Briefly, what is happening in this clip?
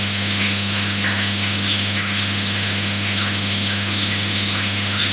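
Walk-in shower running steadily, its spray splashing on a person and the tiled floor, over a steady low hum.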